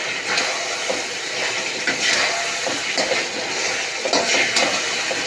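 Boiled eggs in a thick masala sizzling and frying in an iron kadhai, with a spatula stirring and knocking against the pan in several sharp clacks over the steady sizzle, the loudest a little past halfway.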